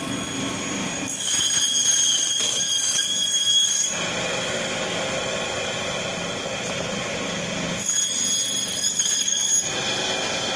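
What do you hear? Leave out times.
Meat band saw running steadily, its blade squealing high and shrill in three spells as it cuts through catla carp.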